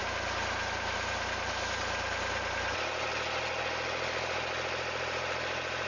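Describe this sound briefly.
An engine running steadily with a low hum.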